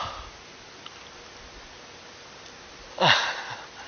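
A man sighing twice while eating strawberries: breathy exhales, one at the start and one about three seconds in, each falling in pitch.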